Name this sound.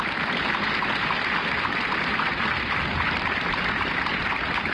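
noise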